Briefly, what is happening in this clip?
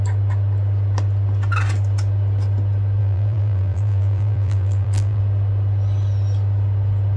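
A loud, steady low hum, with faint clicks and light taps from a small screwdriver and other repair tools working on an opened iPad's frame.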